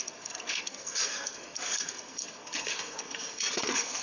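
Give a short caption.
Metal clinking and rattling as a bicycle cable lock and a key on a lanyard are handled: a string of sharp clicks.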